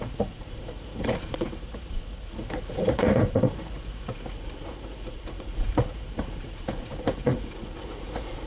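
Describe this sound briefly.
Irregular light clicks and knocks of hands handling an RC catamaran's fiberglass hull.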